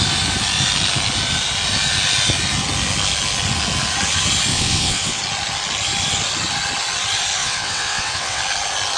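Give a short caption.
Dual-action polisher with a soft foam finishing pad running steadily at its lowest speed, spreading glaze over a car door panel: a continuous motor whirr with a low rumble.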